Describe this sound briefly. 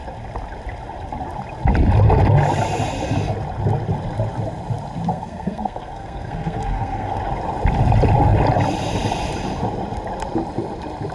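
Scuba diver breathing through a regulator underwater.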